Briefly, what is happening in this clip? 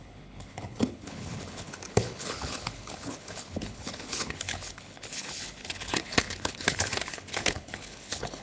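Cardboard parcel being opened by hand: flaps pulled back and plastic bubble wrap and packing paper crinkling and rustling in irregular bursts, with some tearing.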